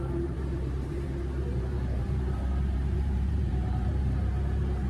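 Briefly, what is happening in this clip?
A steady low hum that does not change, with faint voices in the background.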